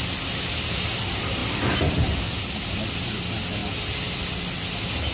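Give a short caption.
Steady machine-shop noise.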